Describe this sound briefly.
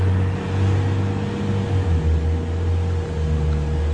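Fire ladder truck's diesel engine running loud as it pulls away, its pitch stepping up and down.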